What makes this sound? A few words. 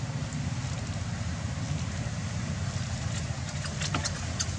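background noise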